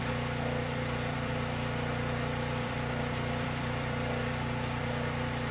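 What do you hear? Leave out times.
A steady machine hum.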